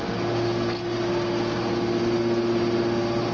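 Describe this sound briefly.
Aluminum extrusion press running.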